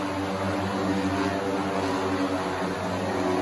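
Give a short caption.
DJI Matrice 300 quadcopter's four propellers flying low, a steady hum of stacked tones over a rushing airflow, the pitch wavering slightly as the drone manoeuvres. The sound rings back off the concrete of an enclosed car park.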